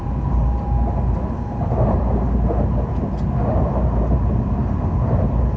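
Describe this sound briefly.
Cabin noise of an N700A Shinkansen bullet train heard from inside the Green car: a steady low rumble of the train running on the line, with a faint whine and a few sharp clicks.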